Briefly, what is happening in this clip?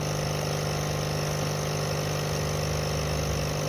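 Capsule coffee machine's pump running with a steady hum while it brews into a mug.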